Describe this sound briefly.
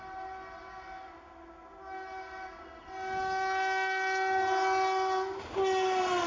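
Electric locomotive horn sounding two long blasts as the train approaches.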